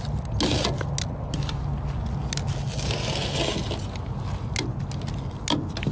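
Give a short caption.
Metal kitchen tongs clicking and scraping as they toss flour-coated smelt in a plastic mixing bowl: scattered sharp clicks.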